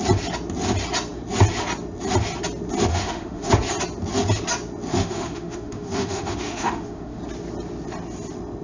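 Kitchen knife slicing thin pieces off a block of still-frozen pork on a plastic cutting board, a cutting stroke repeated two or three times a second. The strokes stop about six and a half seconds in.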